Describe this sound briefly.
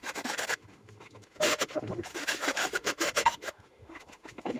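Shovel scraping and crunching into a pile of crushed-stone gravel, in several bursts of rattling.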